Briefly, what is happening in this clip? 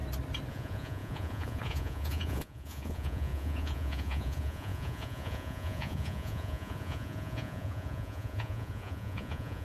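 Open safari game-drive vehicle driving along a rough dirt track: a steady low engine drone with frequent small knocks and rattles throughout.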